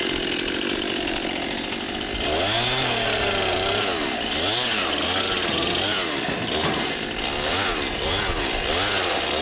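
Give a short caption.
Two-stroke Stihl chainsaws revving and cutting through mesquite brush. The engine pitch climbs to full revs, sags as the chain bites into the wood, and rises again.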